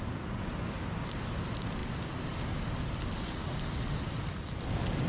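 Crackling and popping from an open cooking fire, with scattered sharp crackles starting about a second in, over a steady rumble of surf and wind.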